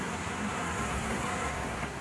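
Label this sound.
excavator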